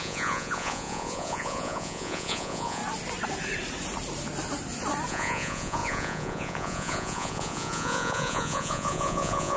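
Free-range desi chickens clucking and calling in short gliding notes, with a quick run of repeated clucks near the end.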